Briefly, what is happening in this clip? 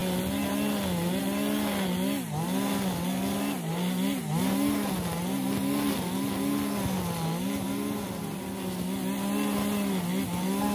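Brush cutter running continuously while cutting thick, overgrown grass. Its motor pitch dips and recovers over and over as the cutting head bites into the grass and swings clear.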